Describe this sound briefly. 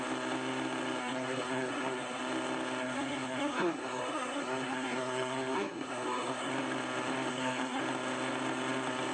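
Kyosho Mad Force RC monster truck's small nitro (glow-fuel) engine idling steadily.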